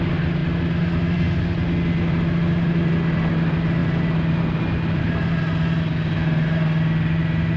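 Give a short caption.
Snowmobile engine running at a steady cruising speed, heard from on board the sled.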